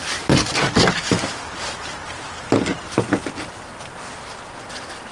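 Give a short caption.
Scattered soft knocks and rustles as a cloth bag of parting dust is shaken and tapped over a wooden pattern in a wooden molding flask, and a brush is worked over it to spread the powder.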